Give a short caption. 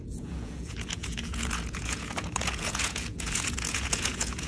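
Paper inner wrapper of a sterile surgical glove pack rustling and crinkling as it is unfolded by hand.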